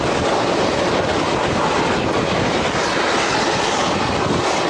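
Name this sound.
steam train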